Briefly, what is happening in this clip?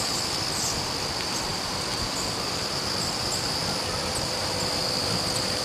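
Crickets or similar night insects trilling steadily in one high, unbroken tone.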